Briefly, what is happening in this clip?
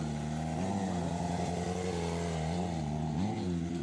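Suzuki GSX-R600 stunt bike's inline-four engine running hard through a sustained wheelie.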